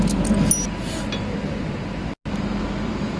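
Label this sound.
heating element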